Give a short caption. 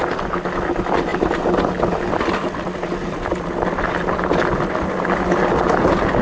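Wind buffeting the microphone while an ENGWE X24 e-bike rolls over rough off-road ground, with many short rattles and knocks from the bike.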